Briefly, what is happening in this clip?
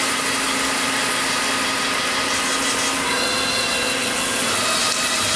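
Hillary Machinery RT1250U horizontal boring mill running, its integrated facing head rotating and cutting a metal workpiece.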